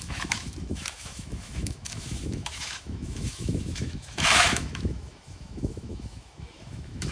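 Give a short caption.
Hands rubbing salt and pepper into raw lamb shanks on a metal tray.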